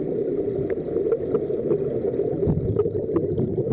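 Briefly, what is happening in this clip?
Muffled, steady rushing of scuba divers' exhaled bubbles and regulator breathing, recorded underwater, with scattered small clicks.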